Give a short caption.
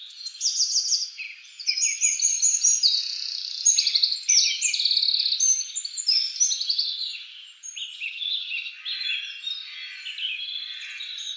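A dense chorus of birds chirping and trilling, many short calls overlapping, rising and falling in loudness, with nothing low-pitched beneath them.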